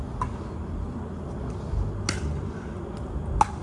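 Pickleball rally: three sharp pocks of paddle striking the plastic ball, a couple of seconds apart, the last the loudest, over a low steady rumble.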